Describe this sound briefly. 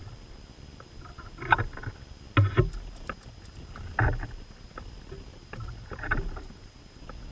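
Wind rumbling on an outdoor camera's microphone in irregular gusts, with scattered knocks and rustles.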